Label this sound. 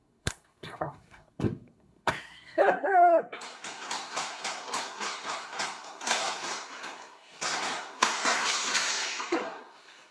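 cat flap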